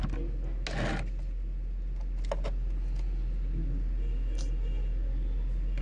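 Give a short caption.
A small brush scrubbing dirt from the plastic underside of a toy remote-control excavator, with scattered clicks and scrapes as the plastic parts are handled.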